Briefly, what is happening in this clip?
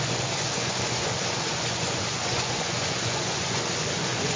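Steady rush of water in an irrigation channel, spilling out of a culvert under a small stone bridge.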